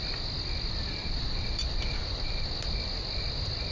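Crickets chirping at night: one steady high trill, with a lower chirp repeating about three times a second. Two faint ticks come near the middle.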